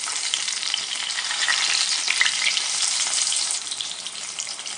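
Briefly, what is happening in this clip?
Masala-coated pomfret shallow-frying in hot oil: a faint, steady sizzle with small crackles.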